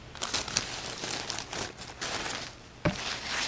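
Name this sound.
plastic bag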